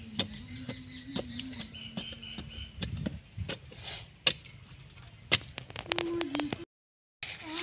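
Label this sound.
hand spade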